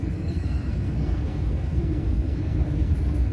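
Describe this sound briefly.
Freight cars rolling slowly past at close range.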